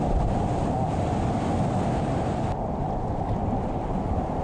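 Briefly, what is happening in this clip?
Rushing whitewater of Icicle Creek's class IV boulder-garden rapids at a medium flow of about 1280 cfs.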